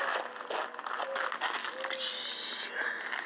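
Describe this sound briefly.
Footsteps crunching on gravel, with scattered clicks and rustles of a handheld camera being moved.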